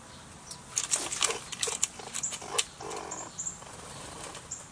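Wings of a flock of black birds flapping in a flurry of quick strokes about one to three seconds in, as birds fly in and out around a feeder.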